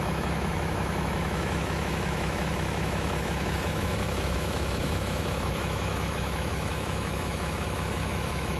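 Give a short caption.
Hino Profia FR1EXB heavy truck's diesel engine idling steadily, with an even low hum.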